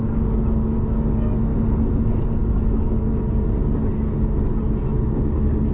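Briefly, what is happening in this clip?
A vehicle driving at a steady speed: a constant engine drone over low road rumble, unchanging throughout.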